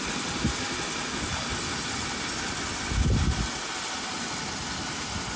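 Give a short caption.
Airbus EC135 helicopter on the ground after landing, its twin turbine engines running steadily while the main rotor turns slowly. A few irregular low thumps come through.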